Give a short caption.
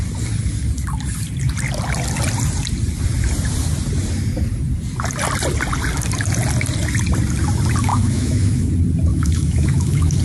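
Wooden paddle stroking a canoe through still swamp water, with water trickling and dripping off the blade on each stroke.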